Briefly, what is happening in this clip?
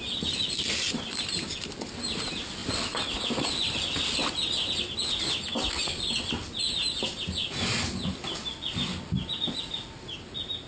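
Barred Rock and Ameraucana chicks peeping: many short, high-pitched cheeps in quick runs, with a few sharp taps.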